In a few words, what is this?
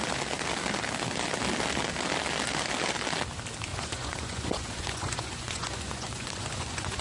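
rain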